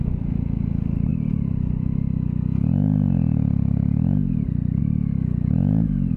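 Yamaha Tracer 9 GT's inline-three engine running under way, heard from the rider's seat. Its revs rise and fall twice: a longer swell about two and a half seconds in and a short one near the end.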